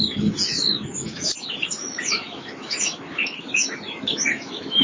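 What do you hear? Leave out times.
Small songbirds chirping and twittering: a dense, unbroken stream of short, high notes from many birds at once.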